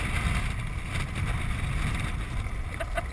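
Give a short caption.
Land sailer rolling across a hard dry lake bed under sail: a steady low rumble of wind buffeting the camera's microphone and of the wheels.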